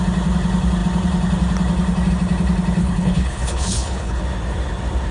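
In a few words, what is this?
locomotive engine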